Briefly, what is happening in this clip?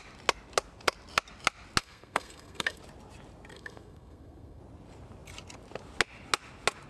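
A fixed-blade knife being batoned down through dry wood to split kindling.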